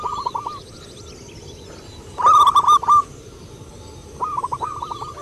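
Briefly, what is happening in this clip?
Zebra doves (perkutut) cooing.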